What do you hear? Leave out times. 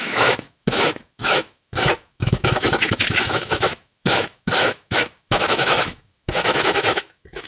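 Fingers scratching and rubbing a sheet of cardboard held close to the microphone, a dense, rapid, scratchy rustle.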